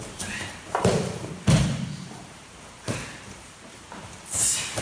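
Bodies hitting padded dojo mats: an aikido partner being thrown and taking breakfalls, giving several heavy thuds. The loudest two come about a second and a half and one and a half seconds in, with lighter ones later and a short hiss near the end.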